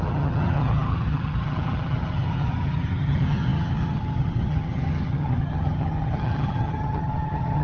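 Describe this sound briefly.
Steady rumble of a moving vehicle, engine and road noise heavy in the low end, with a faint steady whine above it.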